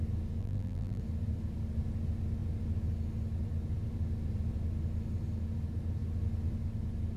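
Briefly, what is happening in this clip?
Heavy diesel truck engine running steadily, a low even rumble that does not change.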